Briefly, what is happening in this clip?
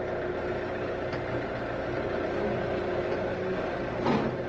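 Farm tractor engine running steadily, heard from inside the cab as the tractor drives down off a trailer.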